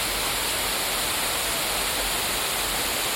楊廷理古道, 雙溪區新北市 - Stream sound
In the mountains, Stream sound, the ancient trail
Sonu PCM D100 XY